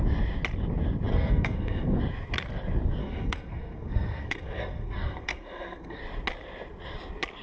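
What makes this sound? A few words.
hiking poles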